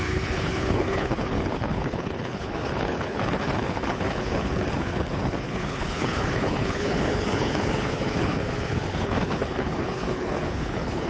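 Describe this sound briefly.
Sport motorcycle engine running at high revs at speed, its pitch slowly rising and falling as the rider eases off and accelerates, over a steady rush of wind and road noise.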